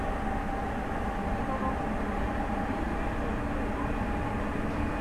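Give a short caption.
Sapporo Municipal Subway Tōhō Line 9000-series rubber-tyred train running at a steady speed between stations: even running noise with a steady whine held at one pitch.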